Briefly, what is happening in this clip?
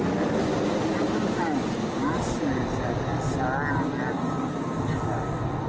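Helicopter flying low overhead.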